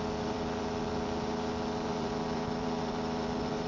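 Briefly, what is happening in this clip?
Rotax 582 two-stroke twin engine of a Beaver RX550 float ultralight running at a steady high power setting, its pitch holding level through the takeoff run on the water and the climb away.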